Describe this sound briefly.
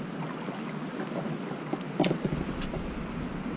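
Steady rushing noise of flowing river water, with sharp clicks from a spinning reel as a light lure is cast.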